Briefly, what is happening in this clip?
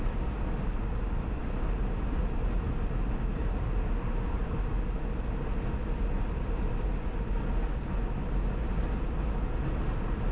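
Steady road noise of a vehicle cruising at freeway speed: a constant low rumble with tyre hiss above it, unbroken throughout.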